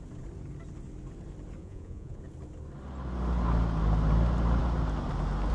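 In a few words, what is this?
car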